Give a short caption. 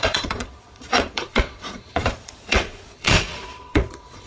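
Repeated hammer blows on a steel car door hinge held in a bench vise, struck to drive out its worn hinge pin, which does not budge.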